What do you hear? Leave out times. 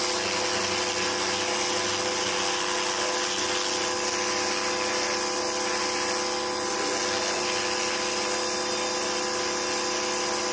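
Pressure washer running steadily, its motor and pump humming under the hiss of the spray jet on the pavement.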